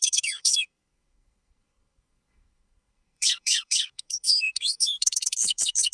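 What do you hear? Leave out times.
Grey-headed goldfinch singing: two fast twittering phrases of high notes and trills.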